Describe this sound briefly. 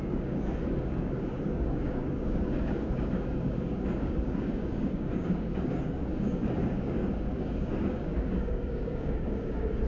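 Metro train heard from inside a moving car: a steady rumble of wheels on rail.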